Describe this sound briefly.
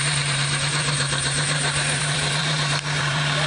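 Turbocharged diesel engine of an International Harvester pulling tractor running flat out under load as it drags a weight-transfer sled. A high whistle sits above the engine, typical of a turbocharger.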